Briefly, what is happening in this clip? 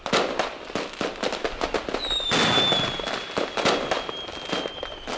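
Dense fireworks display.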